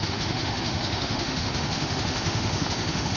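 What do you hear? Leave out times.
Boat dredger's engine and centrifugal sand pump running steadily, with sand-water slurry gushing out of the discharge hose.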